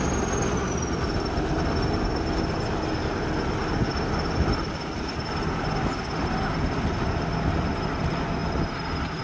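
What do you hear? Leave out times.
Tracked earth-moving machine working: its diesel engine runs steadily under the clatter of the crawler tracks.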